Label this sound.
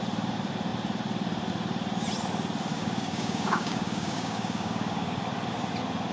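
ambience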